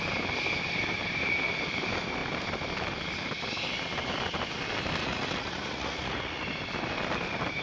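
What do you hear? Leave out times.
Jet engines of Thunderbirds F-16 fighters running on the ground. They make a steady noise with several high whines that drift slowly up and down in pitch.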